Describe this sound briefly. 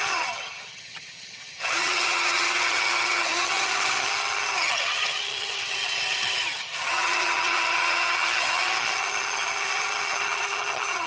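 Electric motors of a Huina radio-controlled toy excavator whining as the arm, boom and bucket move.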